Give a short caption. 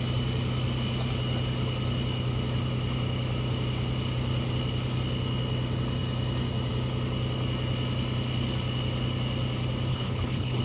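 Pulling tractor's engine running steadily with a steady high whine over it, its note unchanging.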